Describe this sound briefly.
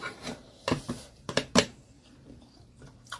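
Chopsticks clicking and tapping against the plate at irregular times while instant noodles are stirred and mixed.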